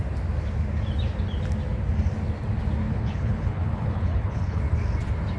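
Outdoor park ambience: a steady low rumble of wind on the microphone, with a few faint bird calls over it.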